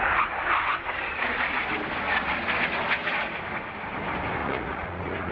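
Jet noise from two Northrop F-5E Tiger II fighters flying past in close formation. It is loudest in the first three seconds and eases off a little after.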